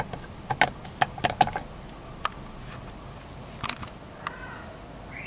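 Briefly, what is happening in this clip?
Irregular plastic clicks from the steering-wheel horn pad of a Suzuki Katana being pressed many times, with no horn sounding.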